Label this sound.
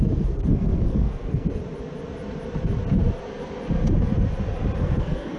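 airplane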